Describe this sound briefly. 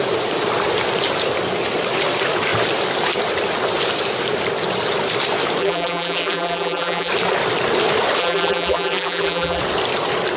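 Choppy sea water sloshing and splashing around a sea kayak, with occasional sharper splashes.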